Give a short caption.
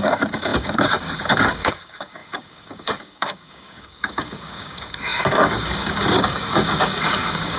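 Plastic radio trim bezel on a GM full-size truck dash being pried loose by hand and with a plastic pry tool: plastic rubbing and creaking.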